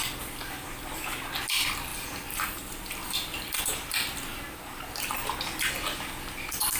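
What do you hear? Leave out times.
A person chewing and smacking juicy rambutan flesh.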